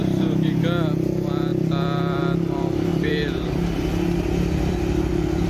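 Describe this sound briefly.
Heavy diesel trucks going by close at low speed in road traffic, engines running under a steady rumble of traffic.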